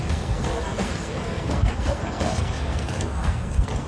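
Indistinct distant voices of people talking across an open field, with an irregular low rumble underneath.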